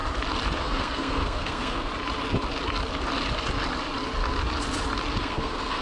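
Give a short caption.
Mountain e-bike riding on a dirt singletrack: wind buffeting the microphone and tyres rolling over the trail.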